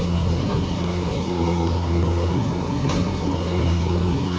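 Diesel engine running steadily at a low idle-like rumble, swelling slightly now and then: a JCB backhoe loader at work scooping manure into a tractor trolley.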